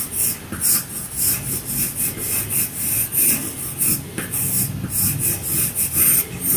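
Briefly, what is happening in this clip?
Pencil sketching on paper.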